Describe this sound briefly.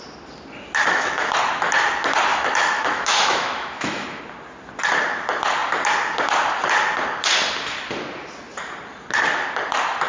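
Table tennis rally drill: a celluloid-type ball clicks rapidly off rubber-faced rackets and bounces on the table, with sharper, louder smash hits among the blocks.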